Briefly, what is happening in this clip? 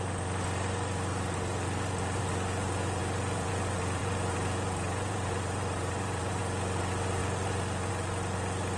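Briggs & Stratton single-cylinder four-stroke engine on a Toro Recycler lawn mower running steadily at a low speed on its newly fitted auto-choke carburetor.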